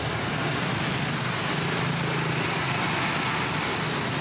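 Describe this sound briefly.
Steady road traffic noise, with engines running continuously.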